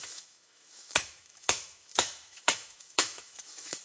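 Cold Steel Trailmaster's thick blade chopping into a dead quaking aspen trunk to notch it: five sharp blows at a steady rhythm, about two a second.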